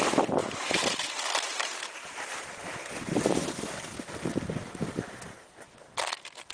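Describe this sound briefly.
Pea gravel crunching and rattling as a child scoops and handles it, with wind on the microphone.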